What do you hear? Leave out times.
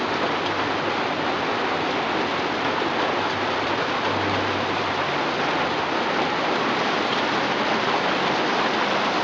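Rain falling on a tin roof overhead, an incredibly loud, steady hiss with no let-up.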